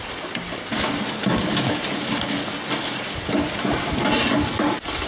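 Handling noise from a small solar water pump being assembled: scattered clicks and knocks as a hose clamp is tightened onto its outlet and the pump is fitted into a metal casing, over a steady hiss. The two loudest knocks come about three and a half and four and a half seconds in.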